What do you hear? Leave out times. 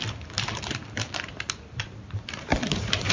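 Dress fabric rustling and crinkling as suit pieces are handled and shifted, with many small irregular clicks.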